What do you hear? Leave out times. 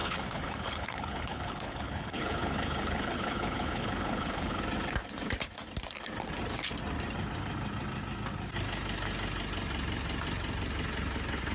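A car's engine idling while its tyre rolls over and crushes objects one after another: styrofoam blocks, plastic cups of drink and a plastic bottle. Scattered cracks and crunches.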